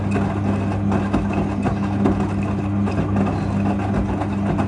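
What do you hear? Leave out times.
Front-loading washing machine tumbling a soaking load: a steady motor hum with wet clothes and water sloshing in the turning drum.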